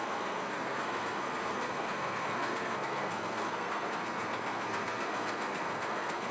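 Steel roller coaster train running along its track: a steady rolling roar that holds at one level throughout.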